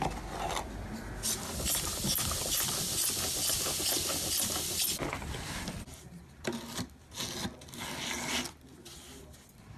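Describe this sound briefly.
Tool scraping over a carved wooden board coated in wet, foaming baking-soda stripping paste.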